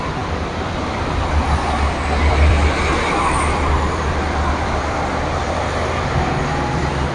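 Road traffic passing on a multi-lane street, with a city bus driving by in the near lane; its low engine rumble swells to the loudest point about two and a half seconds in, then eases into steady traffic noise.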